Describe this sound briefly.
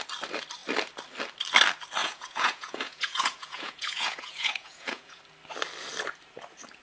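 Ice being bitten and crunched in the mouth.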